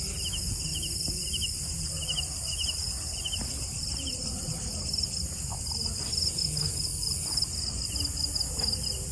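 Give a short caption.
A night chorus of insects chirping in several steady, overlapping high-pitched trills, with a low rumble underneath and a few faint ticks.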